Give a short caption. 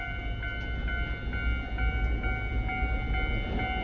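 A train passing a railway level crossing.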